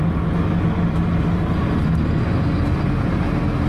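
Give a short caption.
On board a Scania K280UB city bus under way: its rear-mounted five-cylinder diesel engine runs over road noise heard inside the cabin.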